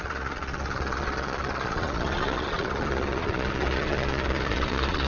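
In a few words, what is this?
tractor engine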